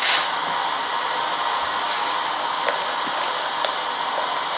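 Steady hiss of water heating toward the boil, with one sharp knock about a quarter of a second in.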